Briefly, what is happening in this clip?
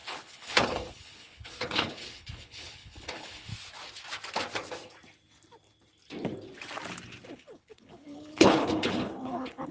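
Scouring sponge scrubbed hard against a round metal poultry water pan in fast, repeated scraping strokes, with a few short clucks from hens.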